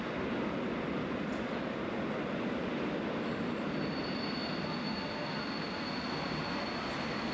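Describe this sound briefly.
Siemens Combino low-floor trams running through a covered, sunken tram stop: steady rumble of wheels on rail, with a thin high wheel squeal in the first part as a tram takes the curve.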